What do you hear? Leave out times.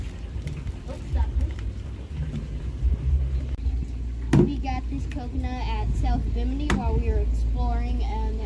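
A claw hammer striking a husked coconut.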